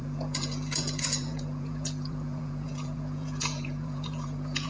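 Eating by hand: a handful of short, sharp clicks and small crackles at uneven intervals, as fingers pick apart roasted dried fish on a plate while she chews. A steady low hum runs underneath.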